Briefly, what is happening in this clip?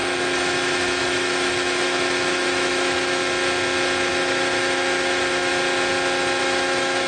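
Hydraulic power unit of a 200-ton four-post down-acting hydraulic press running steadily, a constant hum of several steady tones, as the slide is raised in manual.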